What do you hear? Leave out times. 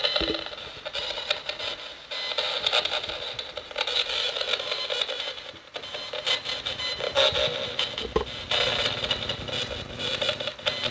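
Nanocom Coffin Edition spirit radio sweeping through radio stations, giving rapid choppy bursts of static and clipped broadcast fragments. It is very staticky throughout.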